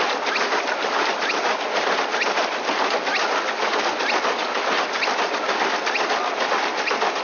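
Pedal boat's paddle wheel churning the water: a dense, irregular patter of small splashes and slaps as the boat is pedaled.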